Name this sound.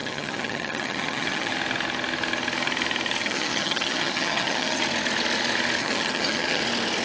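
outboard motor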